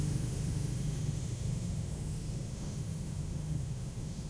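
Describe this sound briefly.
Traffic noise.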